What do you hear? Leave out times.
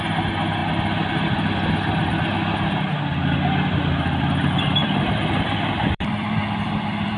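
Caterpillar D6R bulldozer's diesel engine running steadily as the dozer pushes soil.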